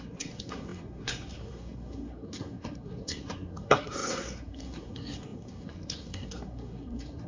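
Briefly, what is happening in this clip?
Eating Korean thin noodles in anchovy broth: a few short slurps and chewing, with chopsticks and a metal spoon clicking against the bowl now and then.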